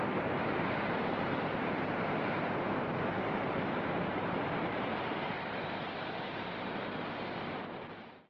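NSWGR 38 class steam locomotive and its train running past, a steady rushing roar with no distinct exhaust beats, which fades a little and then cuts off near the end.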